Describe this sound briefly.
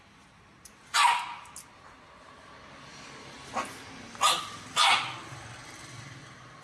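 A dog barking off-camera in short, sharp barks.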